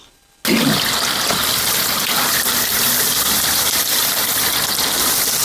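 Steady water spattering and trickling, with scattered drops ticking, starting abruptly about half a second in.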